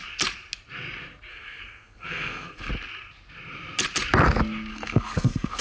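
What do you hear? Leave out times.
Paintball markers firing: irregular strings of sharp pops, some in quick bursts.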